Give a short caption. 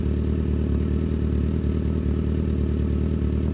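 Suzuki GSX-R sportbike's four-cylinder engine idling steadily, with no revving.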